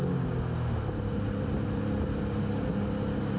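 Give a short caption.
Motorboat engine running at speed while towing, over the rush of the churning wake and wind.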